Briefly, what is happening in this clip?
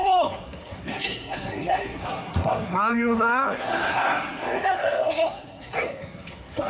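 A basketball being dribbled and bounced on a court during a scrimmage, with players shouting to each other in a large hall.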